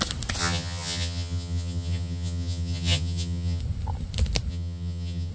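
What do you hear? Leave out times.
Wood campfire crackling, with irregular sharp pops over a low steady rumble.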